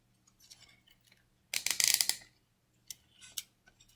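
Plastic zip tie ratcheting as it is pulled tight: a quick run of clicks about two seconds in, then a few single clicks further apart as it reaches the point where it won't pull any tighter.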